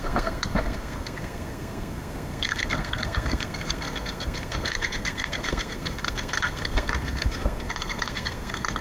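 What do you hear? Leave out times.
Airsoft gear handled with gloved hands: a few scattered clicks.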